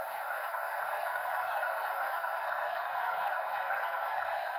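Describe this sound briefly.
Model BNSF diesel locomotive running along layout track, a steady mechanical running sound with rail clatter.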